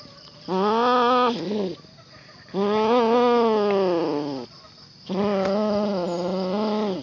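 Domestic cat giving four long, low, drawn-out yowls, one about every two and a half seconds, with a mouthful of cloth.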